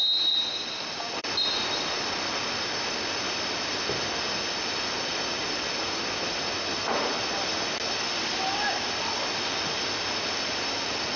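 Referee's whistle: one long, shrill blast of about a second, then a short second toot about one and a half seconds in. Players' shouts come a few times later over steady outdoor hiss.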